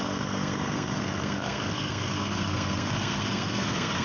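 A small motor engine idling steadily, under a rushing noise that swells about halfway through.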